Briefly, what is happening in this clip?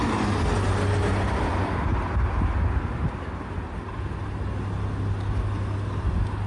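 A car passing along the street.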